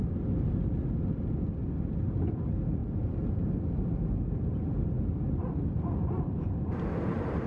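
Jet airliner engines at takeoff power, heard inside the cabin during the takeoff roll and liftoff. It is a loud, steady, deep noise with a held tone in it. Near the end it shifts abruptly to a brighter cabin noise.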